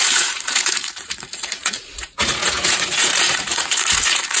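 Small plastic bags of diamond-painting drills crinkling as they are handled, with a short pause about halfway through.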